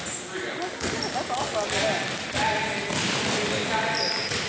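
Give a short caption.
Basketball dribbling and bouncing on a hardwood gym floor.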